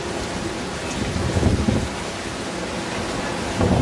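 Wind rumbling on the camera microphone over a steady outdoor hiss, with stronger gusts about one and a half to two seconds in and again at the end.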